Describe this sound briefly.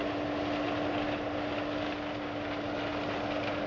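Cat Lexion 585R combine harvesting corn, running steadily with a droning note.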